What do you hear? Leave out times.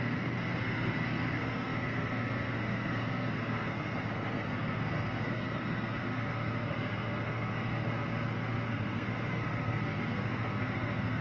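Tecnam P92 ultralight's engine throttled back to idle for a simulated engine failure, a steady drone mixed with propeller and airflow noise in the cockpit.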